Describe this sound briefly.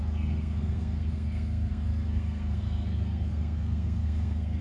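Steady low mechanical hum, like a motor running, with a few faint short high calls and light clicks over it.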